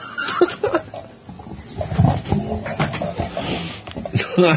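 People laughing without words, choppy and uneven, with one short, loud vocal burst near the end.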